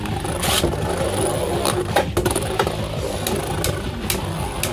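Two Beyblade Burst tops, a plastic 3D-printed custom bey and a Judgment Joker, spinning in a stadium with a steady whir. About ten sharp clacks ring out at irregular intervals as they hit.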